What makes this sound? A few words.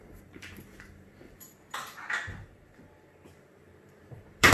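door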